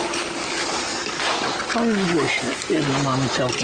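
A low voice murmuring a few indistinct words over quiet outdoor background, with a couple of faint clicks. It follows a firecracker bang, whose echo is still fading at the very start.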